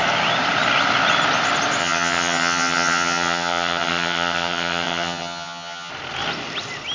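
A four-wheel drive's engine running as it drives through deep river water and climbs out onto the gravel bank, with water swishing around the wheels; the sound drops away about five and a half seconds in as it leaves the water.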